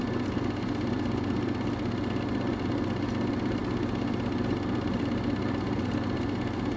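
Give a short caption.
Steady whirring of a film projector running, with a constant electrical hum beneath it, unchanging throughout.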